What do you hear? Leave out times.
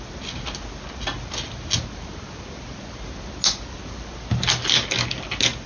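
Plastic LEGO bricks being pressed together and picked from a pile of loose parts on a table: scattered sharp clicks and light clatters at irregular intervals, a few of them louder snaps.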